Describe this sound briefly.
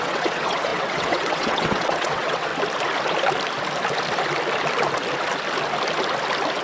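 Small, rocky mountain stream running and babbling over stones, a steady rush of water.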